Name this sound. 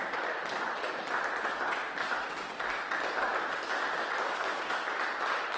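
audience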